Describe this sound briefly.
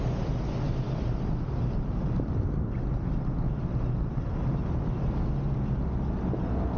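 Moped engine running steadily under way, with wind rushing over the microphone.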